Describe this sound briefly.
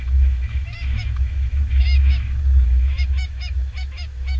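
Canada goose honks: a few scattered honks.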